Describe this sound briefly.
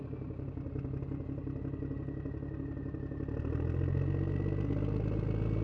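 Small electric gear motors of a wired-remote toy excavator whirring with a plastic gear clatter as the arm and bucket work, the whine slowly rising and falling in pitch.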